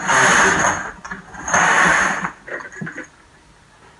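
Knitting machine carriage pushed across the needle bed twice, each pass a rushing whir of about a second, knitting the two rows that follow a twist. A few faint clicks follow.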